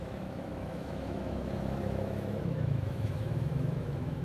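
Street traffic with a small vehicle engine running close by, swelling louder about two and a half seconds in.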